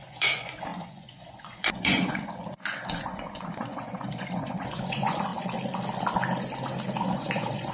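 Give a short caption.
Metal spoon stirring and scraping chicken livers in a heavy black pot, with repeated sharp clinks against the pot over the sizzle of cooking oil and a low steady hum. The sound drops out briefly a few times at edit cuts.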